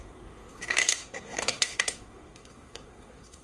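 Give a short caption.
Hard PVC pipe pieces being handled and fitted together.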